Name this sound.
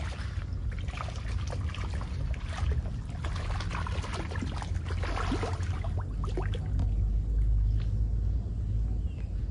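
water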